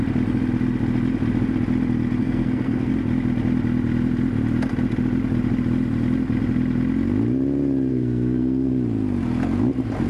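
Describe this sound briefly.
Motorcycle engine running while riding, heard close up from a camera mounted on the bike. Steady for most of the time.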